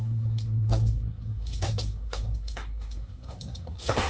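Kittens' paws running and skidding on a hardwood floor and foam mats: a scattered run of light taps and thumps, with a longer scrabbling scuffle near the end. A steady low hum sits under the first half.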